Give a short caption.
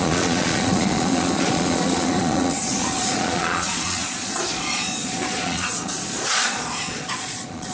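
Leifeld metal spinning machine running with a steady hum and a constant tone, its forming roller pressing and rubbing a sheet-metal blank against the spinning mandrel.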